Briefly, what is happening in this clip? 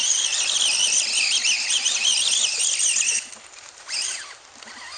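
RC buggy's motor and drivetrain whining, rising and falling in pitch as it speeds up and slows down while spinning and driving on dirt.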